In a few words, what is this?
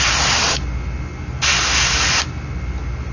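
airbrush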